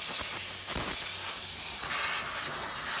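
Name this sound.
spray cleaner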